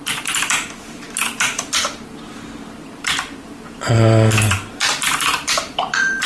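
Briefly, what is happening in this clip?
Typing on a computer keyboard in quick bursts of keystrokes.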